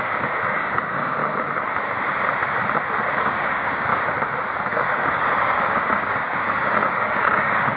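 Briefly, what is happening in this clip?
Steady rushing road and wind noise from a moving vehicle, even throughout, with no distinct engine note standing out.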